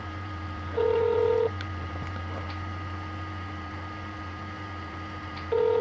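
Telephone ringback tone on an outgoing call. A short ring about half a second in, a pause of about four seconds, then a two-second ring near the end, over a steady low hum.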